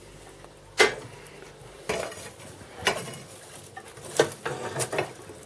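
A metal poker clanking in the firebox of a metal-clad wood stove as the coals are stirred: about six sharp metal knocks roughly a second apart, some with a short ring.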